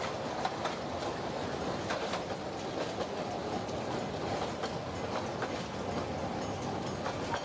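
Bagnall 0-4-0 saddle-tank narrow-gauge steam train running along the track just out of view: a steady rumble with scattered, irregular clicks and rattles from the wheels and rolling stock.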